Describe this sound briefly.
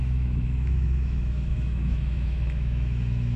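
A Kubota KX016-4 mini excavator's diesel engine runs steadily while its hydraulics work the arm and bucket.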